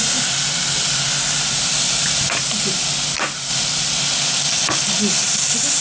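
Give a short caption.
Chopped onion sizzling as it fries in oil in a stainless steel pot, stirred with a spoon that scrapes and clicks against the pot again and again.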